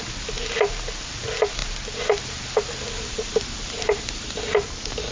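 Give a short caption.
Knife chopping on a wooden cutting board.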